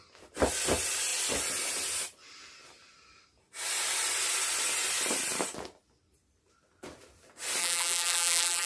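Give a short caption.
A transparent vinyl beach ball being blown up by mouth.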